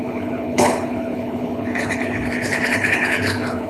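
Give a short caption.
Manual toothbrush scrubbing teeth: a continuous wet, scratchy brushing that swells and fades, over a steady low hum.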